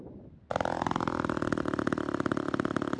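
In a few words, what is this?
model airplane engine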